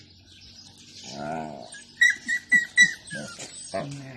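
Alaskan malamute vocalizing in drawn-out whining, howl-like calls. About two seconds in come four short, high squeaks in quick succession.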